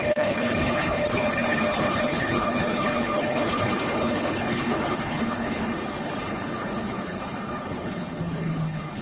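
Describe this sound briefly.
Electric-hauled passenger train departing past the platform.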